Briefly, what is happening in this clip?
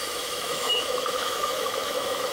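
Scuba breathing heard underwater.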